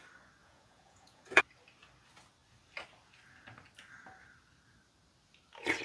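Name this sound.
spoon and bowl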